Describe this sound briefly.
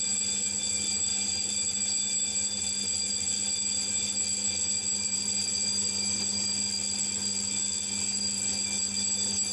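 Electric gong bell ringing continuously inside a glass bell jar.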